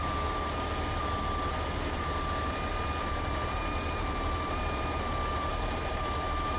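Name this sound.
backup alarm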